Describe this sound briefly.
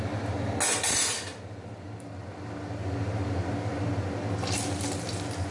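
Egg-battered bread pieces deep-frying in hot oil in a stainless steel kadai, with a steady sizzle and the perforated steel skimmer clinking and scraping against the pan.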